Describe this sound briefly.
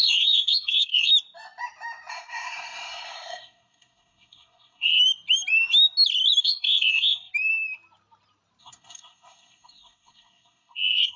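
Oriental magpie-robin singing.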